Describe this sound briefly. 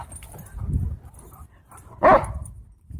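Dogs barking at close range during a face-off: four short outbursts.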